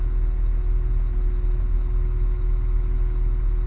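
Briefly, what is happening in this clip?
Steady low engine hum of a standing passenger train, heard from inside the carriage.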